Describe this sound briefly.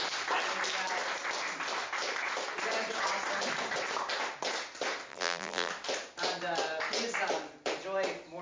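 A few people clapping by hand in a small room, with voices over the claps.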